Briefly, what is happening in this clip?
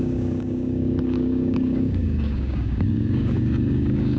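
ATV engines running steadily, their pitch dipping and picking back up several times as the throttle changes.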